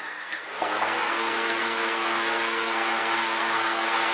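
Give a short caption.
Small 12 V DC motor driving a plastic fan blade in a homemade evaporative cooler, running steadily with a humming whir and a rush of air.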